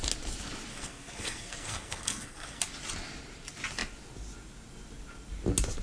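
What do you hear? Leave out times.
Hands handling sticker sheets and pressing stickers onto a paper planner page: scattered small clicks, taps and rustles.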